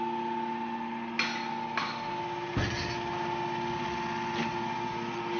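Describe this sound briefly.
Hydraulic power unit of a 200-ton metal shaving baler running with a steady hum. Sharp knocks come and go over it, with a quick run of them late on.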